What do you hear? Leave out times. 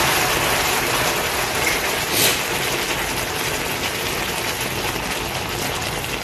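Hot honey-garlic glaze pouring from a saucepan into a cast-iron skillet of fried chicken thighs, bubbling and sizzling with a steady fine crackle.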